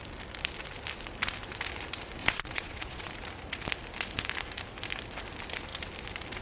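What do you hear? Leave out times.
Bonfire of piled branches burning, crackling steadily with many irregular sharp pops.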